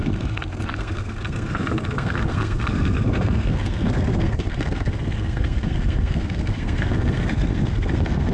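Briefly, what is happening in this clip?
Wind buffeting the microphone of a camera mounted on a moving bike: a steady low rumble, with a few faint ticks.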